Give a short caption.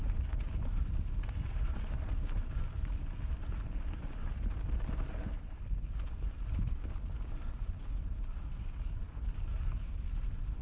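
Mountain bike riding over a rough trail: wind rumbling on the action-camera microphone with a steady run of small rattles and knocks from the bike and tyres.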